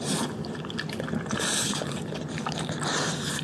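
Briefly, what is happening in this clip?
A terrier mix licking and chewing the last scraps of wet dog food from a nearly empty glass dish, with short wet mouth clicks and smacks.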